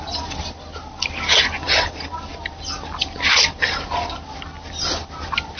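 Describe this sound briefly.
Biting into and chewing frozen yellow-fleshed watermelon: scattered crunches and chewing at irregular intervals.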